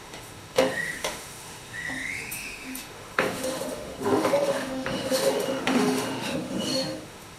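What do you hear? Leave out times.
Perforated steel ladle stirring and scraping in a nonstick kadai of unheated salted water, with several sharp clinks of metal against the pan and a few brief high squeaks.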